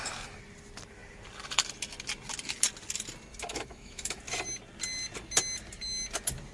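Car keys jangling and clicking as they are handled and fitted into the ignition on the steering column, with a short run of rapid high beeps about four and a half seconds in.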